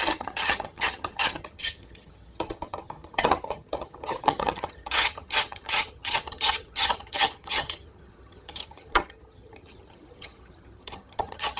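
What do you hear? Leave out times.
Ratcheting screwdriver undoing the screws of the plastic windscreen mounting brackets.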